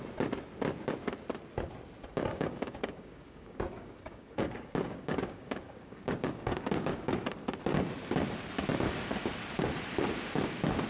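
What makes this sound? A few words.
fireworks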